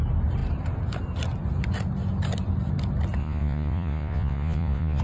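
Scissors snipping open a pet treat bag: a run of short, sharp cuts at uneven intervals, with the bag crinkling in the hands.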